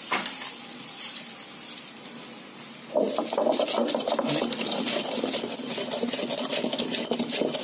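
Hand-turned stone wet grinder (aattukkal): the heavy stone pestle rolls around the stone mortar, grinding the chutney ingredients with a little water into a paste. It makes a gritty rumble with quick irregular clicks, starting about three seconds in.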